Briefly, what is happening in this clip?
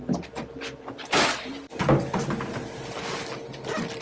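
Crushed ice crunching and shifting, with several sharp knocks and thumps, as tuna are packed into ice in a boat's in-deck fish box. A steady engine hum runs underneath.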